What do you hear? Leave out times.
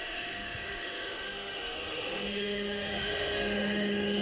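Motorboat engine and propeller heard underwater.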